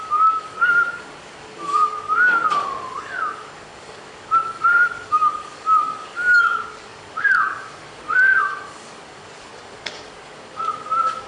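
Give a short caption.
A person whistling a tune in short phrases of clear notes with small slides up and down.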